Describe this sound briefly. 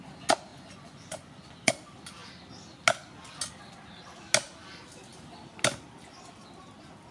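Cleaver chopping through raw cow legs on a round wooden chopping block.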